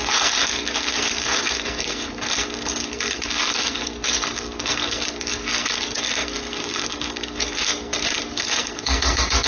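Meatballs being stirred in a thick, sticky sauce with a spatula in a slow cooker lined with a plastic bag: irregular wet scraping and crinkling of the liner. Near the end comes a fast, even run of loud knocks, about nine a second.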